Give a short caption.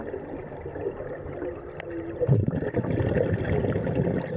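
Scuba regulator breathing underwater.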